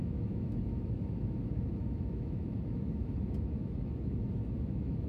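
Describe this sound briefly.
Steady cabin noise of a jet airliner on its landing approach: a continuous rumble of engines and airflow heard from inside the cabin beside the wing, with a faint steady hum over it.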